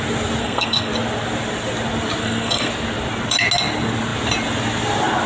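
Metal automatic-transmission parts clinking as a clutch piston ring is handled and seated in the transmission case: a few light clicks, then a quick cluster of sharper clinks about three and a half seconds in.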